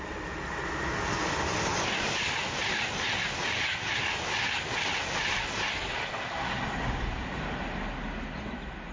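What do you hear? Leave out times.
A yellow HST with Class 43 diesel power cars passing at speed.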